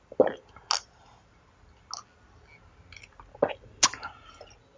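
Close-up swallowing of a drink from a glass mug: two deep gulps about three seconds apart, with wet mouth clicks and lip smacks between them, the sharpest click near the end.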